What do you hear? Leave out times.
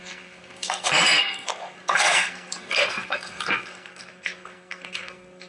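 Metal clanks and rattles from a stripped Volvo XC70 engine block being turned over on its stand: about half a dozen separate knocks and clatters, over a faint steady hum.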